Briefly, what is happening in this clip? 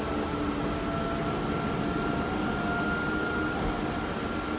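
Ride noise inside a New Flyer C40LFR bus with a Cummins Westport ISL-G natural-gas engine and Allison B400R6 transmission: engine and drivetrain running under way with a steady hum and whine.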